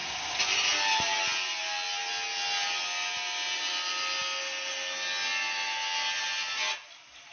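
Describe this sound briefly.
Handheld electric cutter of the angle-grinder type running and cutting, with a whine that wavers as the disc works. It goes in two runs.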